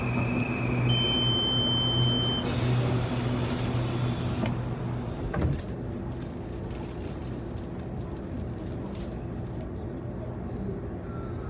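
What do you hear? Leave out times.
Inside an electric commuter train carriage: two short high beeps.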